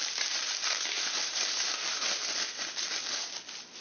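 Bubble-wrap packaging crinkling and rustling continuously as it is pulled open around a plastic lens cap, dying away near the end.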